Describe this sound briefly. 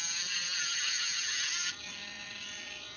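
Small handheld electric rotary tool grinding down a post on a diecast toy car's base to make it shorter. It gives a high motor whine whose pitch wavers as the bit works.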